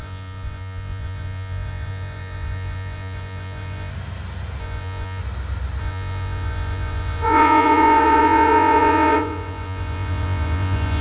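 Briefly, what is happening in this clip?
WDG-4D diesel-electric locomotive, with its two-stroke EMD engine, approaching and passing at speed.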